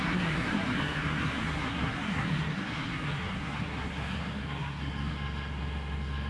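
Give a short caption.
Cross Country Voyager diesel-electric train going by, its underfloor diesel engines running with a high whine that slowly rises in pitch.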